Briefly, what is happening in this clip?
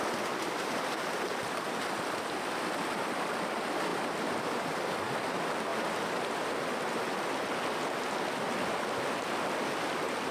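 Shallow river rapids pouring over sloping rock slabs: a steady, unbroken rush of white water.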